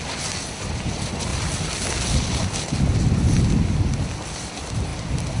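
Wind buffeting the microphone, swelling about two to three seconds in, over the hiss of a wheeled fire extinguisher's hose spraying onto smouldering tyres.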